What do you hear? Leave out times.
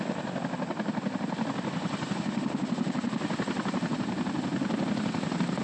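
CH-47 Chinook tandem-rotor helicopter hovering low: steady rotor and turbine noise.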